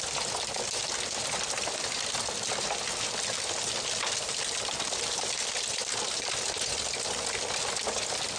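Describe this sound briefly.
Wood fire burning in a fireplace, crackling steadily: a soft hiss with frequent small pops and snaps and a few louder snaps scattered through.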